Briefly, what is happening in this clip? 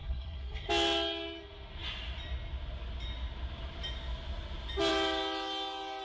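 Norfolk Southern diesel freight locomotives rumbling steadily past. The sound cuts off suddenly to a Canadian Pacific locomotive approaching, whose chime air horn sounds a long blast, a short loud one and another long one for the grade crossing.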